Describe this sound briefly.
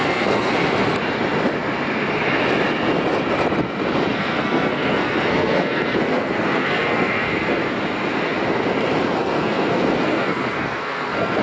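Twin Pratt & Whitney PW545 turbofan engines of a Cessna Citation 560XLS business jet running as it rolls and taxis. A steady, rushing jet noise rises and falls.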